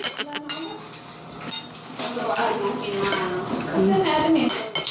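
Metal fork clinking against a plate during eating, a few sharp clinks near the start, about 1.5 s in and near the end.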